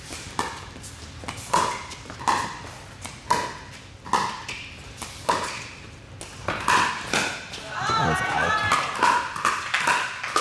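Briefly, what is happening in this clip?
Pickleball paddles striking a plastic ball in a long rally.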